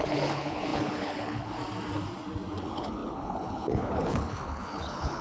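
Perforated PVC air pipe being drawn up out of a compost pile, a rough scraping rustle at first, over steady outdoor background noise with a low hum. Two sharp knocks come about three and a half seconds in.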